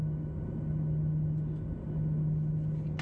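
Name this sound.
airliner cabin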